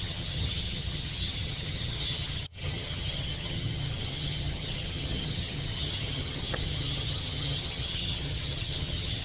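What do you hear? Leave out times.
Evening chorus of crickets and other insects: a steady high-pitched trilling over a low rumble.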